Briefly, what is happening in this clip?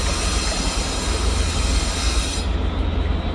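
Fast-flowing river running over rapids: a loud, steady rush of water.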